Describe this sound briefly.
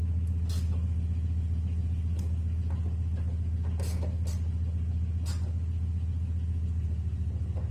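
A steady low machine hum runs unbroken, with a few short sharp clicks and knocks from hand work on the car's door fittings at scattered moments.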